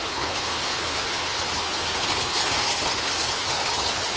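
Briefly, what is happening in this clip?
Steady splashing of water pouring from a cargo ship's hawse pipes, the anchor wash-down streaming over the anchors into the canal, with a low steady hum underneath.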